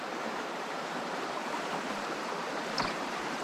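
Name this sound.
river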